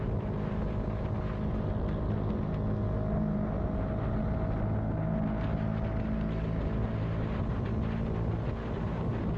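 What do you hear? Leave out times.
Honda CBR250RR motorcycle engine running at a steady cruising pace, its note shifting only slightly, with wind rushing across the helmet-mounted microphone.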